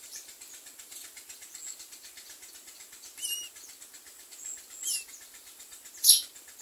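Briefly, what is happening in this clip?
Common myna nestlings giving begging calls.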